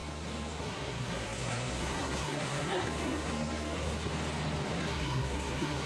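Tractor diesel engine running steadily at low revs, with a constant low hum.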